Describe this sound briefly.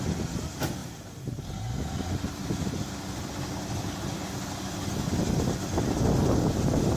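Rice combine harvester running steadily as it cuts and threshes: a constant engine drone under a rushing noise that swells louder a few times.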